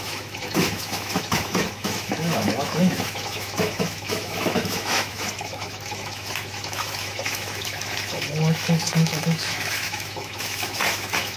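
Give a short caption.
Plastic DVD cases being handled and stacked on a tiled floor, with scattered sharp clacks.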